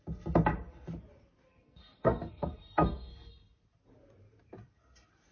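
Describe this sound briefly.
Planed pine boards knocking against one another and against a wooden tabletop as they are laid down and pushed together side by side. There are several separate wooden knocks, with quiet between them.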